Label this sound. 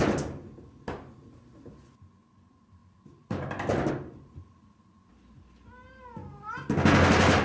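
sliding door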